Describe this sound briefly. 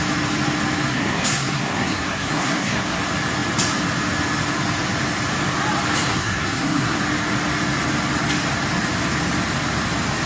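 Machinery of a UV roller coating line for wood veneer running.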